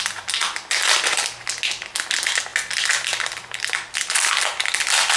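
Plastic packaging crinkling and rustling in irregular bursts as it is opened by hand. It is busiest and loudest near the end.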